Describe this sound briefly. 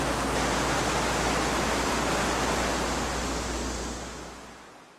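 Steady rushing noise of wind and choppy open water.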